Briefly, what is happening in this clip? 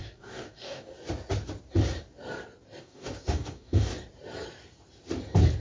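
A man breathing hard from exertion, with the thuds of his feet and body landing on a carpeted floor and exercise mat as he does jumping jacks, kick-outs and squats.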